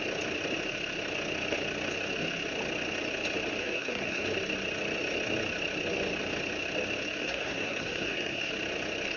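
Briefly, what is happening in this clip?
Land Rover Defender engine running steadily at low revs as the vehicle crawls along a rocky lane.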